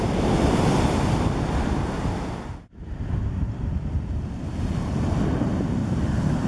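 Sea surf breaking and washing up a pebble beach, with wind buffeting the microphone. The sound cuts out briefly about two and a half seconds in.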